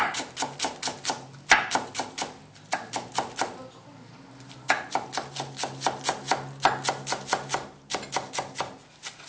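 Chef's knife shredding lettuce on a wooden cutting board: quick, even runs of blade taps, about five a second. There is a short lull about four seconds in, and the chopping stops near the end.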